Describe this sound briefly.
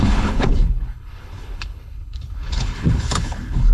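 Getting into a Ford Ranger pickup: rustling movement.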